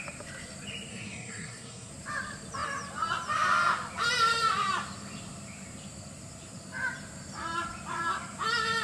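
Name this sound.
bird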